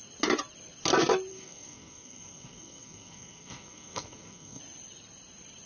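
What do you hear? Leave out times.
Crickets trilling steadily at a high pitch.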